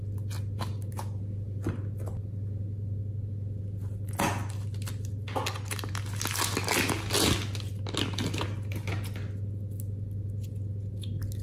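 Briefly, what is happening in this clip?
Soft, sticky slime being squeezed and stretched by hand, giving two spells of wet crackling and popping clicks with quieter scattered clicks between. A steady low hum runs underneath.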